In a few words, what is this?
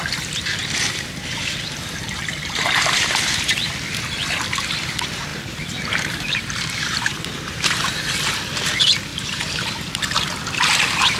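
water splashing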